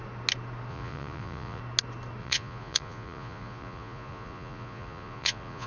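Computer mouse clicking about six times, single clicks spread out with a quick pair near the end, over a steady low electrical hum.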